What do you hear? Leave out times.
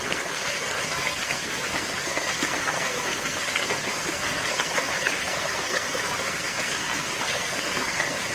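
Shallow rocky stream running steadily, water splashing and trickling over a small cascade between boulders into a pool.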